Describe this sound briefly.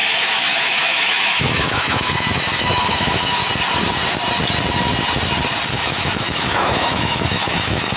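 Sawmill headrig saw running and cutting through a log fed on a rail carriage: a steady machine noise with a whine that stops and starts again several times as the cuts go through.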